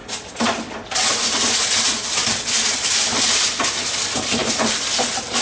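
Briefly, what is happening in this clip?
Kitchen prep sounds: irregular clicks, knocks and rustles of food and utensils being handled, over a pan of cuttlefish simmering on the hob.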